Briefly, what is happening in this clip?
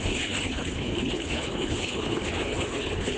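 Loud, steady noise on the footplate of a steam locomotive under way.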